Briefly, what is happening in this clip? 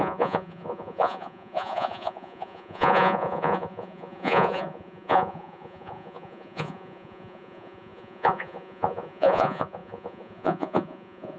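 Water sloshing and splashing in the reservoir of a Little Giant VCMA-20ULS condensate pump, over a steady hum.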